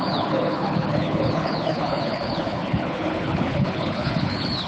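Small birds chirping repeatedly: short, high whistles that fall in pitch, several a second at times, over a steady outdoor hiss. Soft low thuds of the walker's footsteps come now and then.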